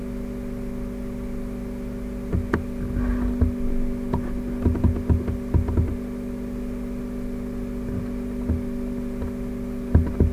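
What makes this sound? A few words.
keyboard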